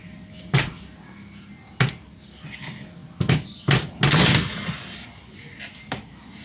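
Irregular sharp knocks and clacks of hard objects bumping, one about half a second in, another a little later, and a louder cluster of three about three and a half to four and a half seconds in, with faint ticks near the end.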